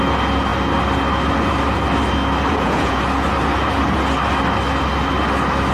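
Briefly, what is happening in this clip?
JR East E531 series electric train running steadily at speed, heard from inside a motor car.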